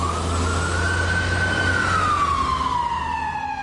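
A siren wailing, its pitch rising slowly and then falling back once, over a steady low rumble of street traffic.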